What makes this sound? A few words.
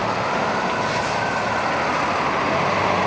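machinery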